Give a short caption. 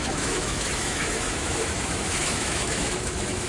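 Freight cars rolling past at close range: a steady rumble of wheels on rail with clickety-clack over the rail joints and an occasional clank.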